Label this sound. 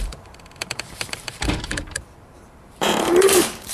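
staple gun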